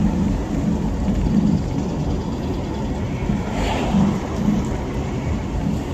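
Steady rumble of a car driving along a city street, heard from inside the cabin: road and engine noise.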